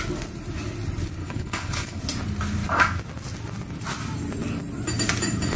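Scattered light clicks and taps from hands working at a cake turntable, over a steady low hum.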